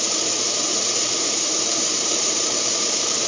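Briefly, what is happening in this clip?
A quieter hiss.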